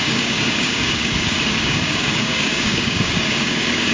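Eurocopter EC135 air-ambulance helicopter running on the ground with its main rotor turning: a loud, steady turbine whine over the rush of the rotor.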